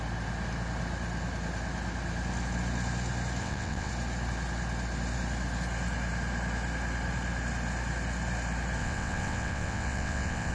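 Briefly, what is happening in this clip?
Alishan Forest Railway DL-40 diesel locomotive's engine starting.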